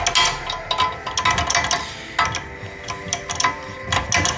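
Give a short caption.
Hand tools working a bolt on a steel mower bracket: a run of small, irregular metallic clicks and clinks as a hex key is turned on the bolt head while a box wrench holds the nut.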